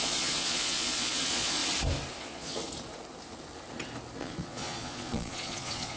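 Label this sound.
water tap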